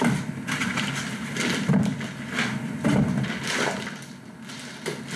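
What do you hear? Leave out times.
Clear plastic bag crinkling and cardboard box rustling as a boxed network switch is lifted out and unwrapped, with a series of short knocks and bumps.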